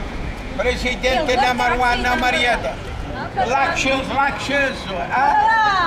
Porto Moniz, bus stop - taxi driver
taxi driver showing off the trunk of his car - decorated with pictures, badges, pendants and other stuff.
Porto Moniz, Portugal, 8 May 2015